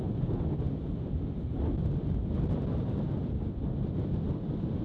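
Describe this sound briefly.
Wind buffeting the microphone: a steady, loud low rumble that swells and eases.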